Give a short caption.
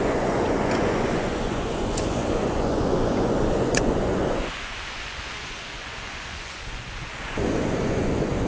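Ocean surf washing up the beach, with wind buffeting the microphone.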